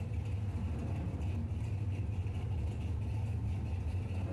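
Car engines idling with a steady low rumble, as show vehicles are started up to be driven out.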